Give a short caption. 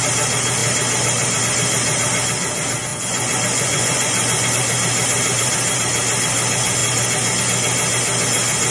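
Serdi 60 valve-seat machine's spindle running as a counterbore cutter machines an aluminium cylinder head out from .800 to .980 inch, a steady whirring with a few fixed tones over a low hum.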